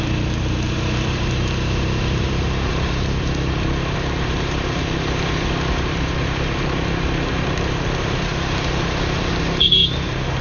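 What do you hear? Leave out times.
Motorcycle engine running steadily under way, its pitch shifting now and then.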